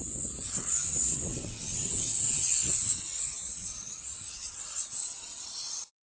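Radio-controlled cars running on an asphalt track, a high whine wavering up and down in pitch over a low rumble, cutting off suddenly near the end.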